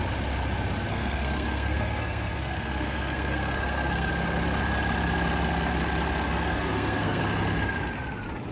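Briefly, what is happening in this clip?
M35 deuce-and-a-half army truck's engine running as the truck is driven.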